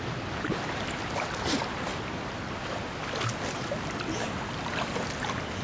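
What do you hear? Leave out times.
Steady wash of wind and lapping water, with wind buffeting the microphone.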